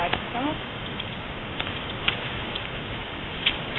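A person's voice briefly at the start, then a steady background hiss with a few faint, scattered clicks.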